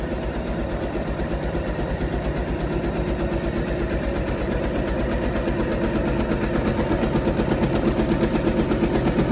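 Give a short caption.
Fromac multi-needle sewing machine running, its row of needles stitching wide fabric in a fast, even rhythm over a steady mechanical hum.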